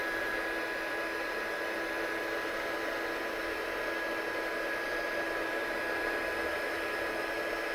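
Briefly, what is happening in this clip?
Embossing heat gun running steadily: a constant rush of blown air with a steady whine of a few fixed pitches. It is melting clear embossing powder on a die-cut sentiment to a glossy finish.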